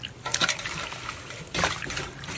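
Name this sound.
washing herbs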